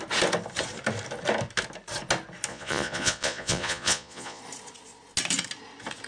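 Plastic casing of a satellite set-top box clicking and creaking as it is flexed and its clips are popped free from the metal chassis: a string of irregular sharp clicks, a few of them loud.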